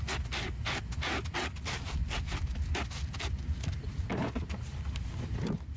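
Rake scraping grass clippings across a concrete driveway in quick repeated strokes, followed by a few separate louder scrapes and knocks as the clippings are gathered into a plastic yard bin.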